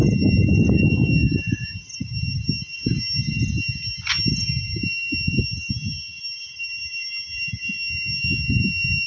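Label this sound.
wind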